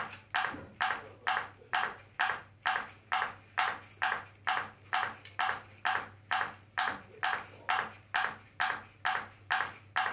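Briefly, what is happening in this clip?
A ping pong ball bouncing again and again off the clear dish of a ball-juggling robot.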